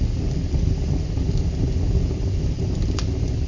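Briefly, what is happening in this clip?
Wood fire burning in a fireplace.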